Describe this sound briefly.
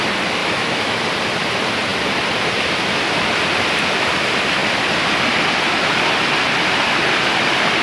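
Shallow river water rushing steadily over rocks and gravel, an even unbroken wash of sound.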